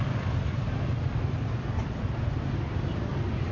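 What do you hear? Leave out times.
Steady street traffic noise, the low hum of passing motorbikes and cars.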